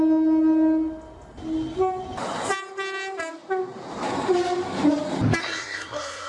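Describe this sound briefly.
A run of short clips of British main-line train two-tone horns, mostly HST power cars, each horn sounding high and low notes in turn. The clips are cut abruptly one into the next, and in places the noise of a train running by lies under the horns.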